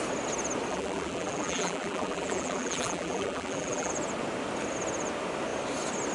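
Cricket-type insects chirping in the grass: short, high, buzzy trills repeating about once a second over a steady faint hiss.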